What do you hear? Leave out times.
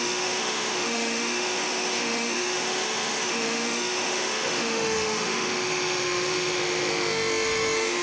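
Mini 12-volt tyre-inflator compressor switched on and running steadily, driving an airbrush, its motor pitch wavering slightly as the airbrush draws air. For spraying varnish its airflow is too weak.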